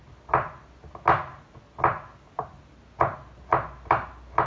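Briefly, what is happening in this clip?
Kitchen knife chopping garlic on a wooden cutting board.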